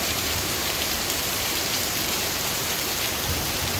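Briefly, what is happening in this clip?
Heavy rain falling steadily during a thunderstorm, an even, unbroken hiss of rain on surfaces.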